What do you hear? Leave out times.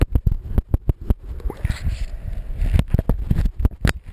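Water splashing and sloshing against a camera held at the river's surface, with a rapid, uneven run of loud knocks and thumps.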